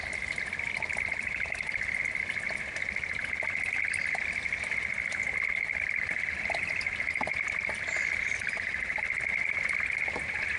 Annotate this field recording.
I was recording another river just outside the mountain village of Seki when I suddenly heard the most curious sound coming from a satoyama just behind me. This mountain in particular was absolutely marvellous to listen to and walk through and had an ancient and mystical splendour about it, so I had already developed a kind of reverence for it. As a result, when I first heard this sound that I couldn’t identify I assumed it was some sort of mountain spirit. Turns out it was dozens – if not hundreds – of tiny invisible frogs that would sing out in unison, but would fade out at any sign of movement amidst the mountains and fade back in once the apparent threat had passed (in this recording you can hear this affect caused by a passing train in the distance as well as when I stood up to stretch my legs).